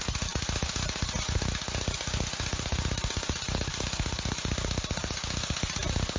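Six-cylinder eccentric compressed-air engine running on shop air: a loud rapid chatter of exhaust puffs over hissing air. The air cuts off near the end and a short hiss fades away.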